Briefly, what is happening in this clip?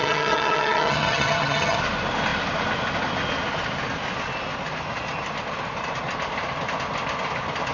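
Indian Railways diesel locomotives working a passenger train: a low engine rumble builds as the train approaches.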